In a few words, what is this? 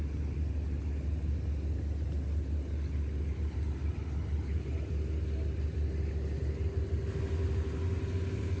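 train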